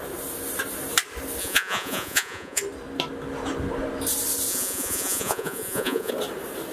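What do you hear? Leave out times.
Hammer striking steel and steel muffler pipes clanking, in irregular sharp metallic knocks as a perforated inner pipe is knocked into a muffler shell. Short bursts of hiss come between the knocks, over a steady low hum.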